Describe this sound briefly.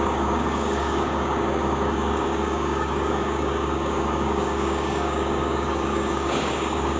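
Plastic film agglomerator running steadily: its motor and rotating blade drum give a constant, even machine hum with fixed tones. Short bursts of hiss come now and then.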